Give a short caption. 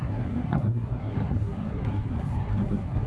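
Steady cabin noise of a car driving at highway speed: a continuous low rumble of engine and tyres on the road.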